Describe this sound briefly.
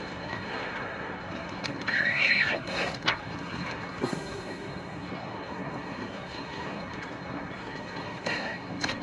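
Steady outdoor rushing of wind and water, with a few short clicks and knocks.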